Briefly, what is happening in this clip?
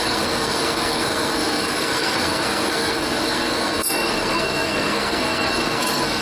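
Steady factory hum from machinery and ventilation.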